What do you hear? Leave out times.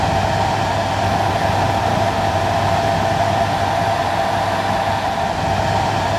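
Handheld hair dryer blowing steadily: an even rush of air with a constant whine and a low hum underneath.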